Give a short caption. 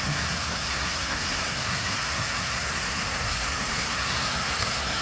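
Steady rushing hiss of pond fountains spraying water and splashing back onto the pond, with a low rumble underneath.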